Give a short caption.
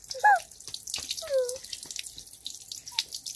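Water running from a tap into a sink, with drips and splashes. A few short squeaky sliding tones cut through it.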